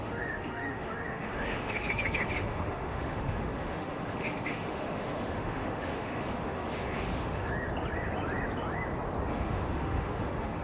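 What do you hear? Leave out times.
Outdoor ambience: birds chirping in short repeated calls over a steady rushing background noise.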